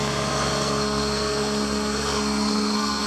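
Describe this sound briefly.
Diesel engine of a Sullair 900H portable rotary-screw air compressor running at a steady speed, with a steady hum.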